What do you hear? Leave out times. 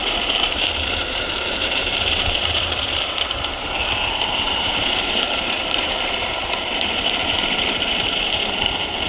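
DIY electric longboard riding on asphalt: the wheels roll with a steady hiss and rumble, under a faint whine from its Turnigy Aerodrive SK3 6364 brushless motor and chain drive. A few knocks come from bumps in the road.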